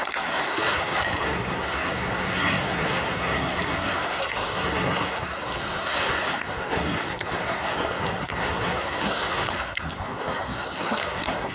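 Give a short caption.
Wind buffeting the microphone over choppy waves washing and splashing around a camera held just above the water surface, with a few sharp clicks scattered through.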